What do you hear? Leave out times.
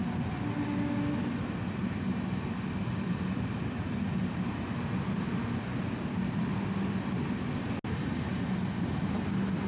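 Express passenger train coaches running past at speed, a steady loud rumble of wheels on rails.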